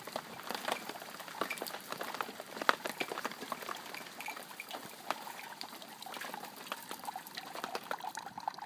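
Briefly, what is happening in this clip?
Rain falling and dripping, with many separate drops ticking sharply on hard surfaces.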